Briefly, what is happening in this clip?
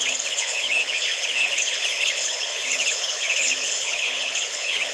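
Dense, busy chirping of many small birds.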